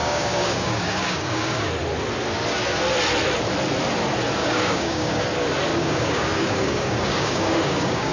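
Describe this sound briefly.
Dirt late model race cars' V8 engines running at racing speed in a pack, their pitch rising and falling as they circle the dirt oval.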